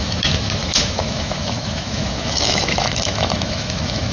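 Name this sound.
stirring liquid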